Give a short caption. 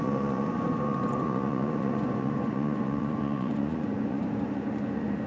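Cabin sound of an MCI D4500CL coach cruising on the freeway: its Cummins ISM inline-six diesel runs with a steady drone over road noise.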